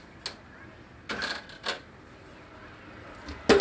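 Sheet-metal side door of a sandblasting cabinet being handled: a faint click and a couple of brief rustles, then a much louder clunk near the end as the door is shut and latched.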